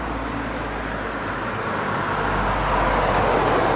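Road traffic noise: a steady rush that grows louder over the last couple of seconds as a vehicle approaches.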